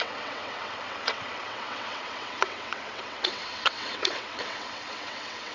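Zetor 9641 tractor ploughing at a distance, heard as a steady drone and hiss. Over it, a run of sharp clicks and knocks falls in the middle, the loudest about two and a half and four seconds in.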